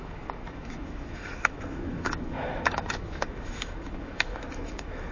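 Footsteps of a walker on a dirt-and-stone trail covered in dry fallen leaves: irregular light clicks and scuffs.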